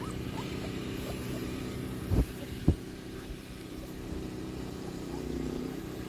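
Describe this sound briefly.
An engine running steadily, with a few short knocks over it.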